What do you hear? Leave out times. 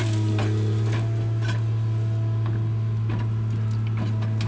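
Tigercat 855C harvester's engine and hydraulics running with a steady low drone, heard from the cab, with scattered sharp cracks and snaps as the LogMax 7000 head handles hardwood stems.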